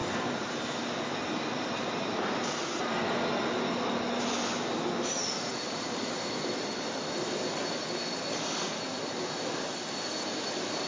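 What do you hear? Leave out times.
Loud, steady rushing noise of running workshop machinery or ventilation.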